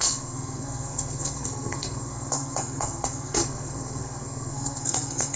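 Tarot card deck handled and shuffled by hand: separate light clicks and snaps of the cards, coming quicker near the end, over a steady low hum.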